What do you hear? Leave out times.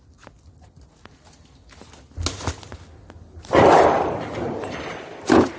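Footsteps and scuffs on rough ground.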